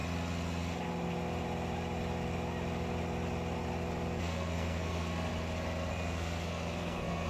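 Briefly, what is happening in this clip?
HMT 6522 tractor's diesel engine running hard under load as it drags a loaded trolley through loose dirt; the steady engine note grows and eases a few times as the load changes.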